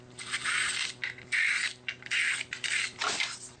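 Cordless drill running at a steady speed while its bit cuts a few holes in quick succession through the melamine-faced board, each cut a separate stretch of hiss over the motor's whine. The drill stops just before the end.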